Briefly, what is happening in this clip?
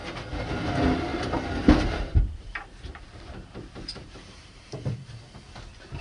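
A single .300 Winchester Magnum rifle shot, very loud.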